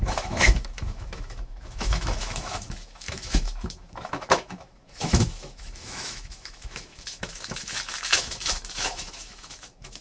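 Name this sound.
card pack wrapper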